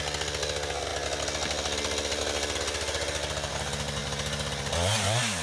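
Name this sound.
chainsaw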